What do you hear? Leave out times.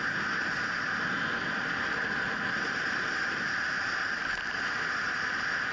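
A steady, loud rush of wind on the microphone mixed with the hiss of sliding over packed snow, from a camera carried downhill on a ski run.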